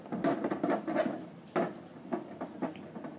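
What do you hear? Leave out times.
Plastic wrestling action figures being handled, giving a few scattered clacks and knocks.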